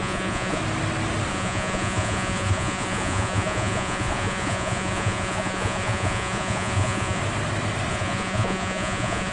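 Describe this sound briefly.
Heavy log loader's diesel engine and hydraulics running steadily, driving a large circular slasher saw (Kodiak blade).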